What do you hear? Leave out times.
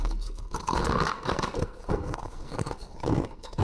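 Clear ice cubes being bitten and chewed close to the microphone.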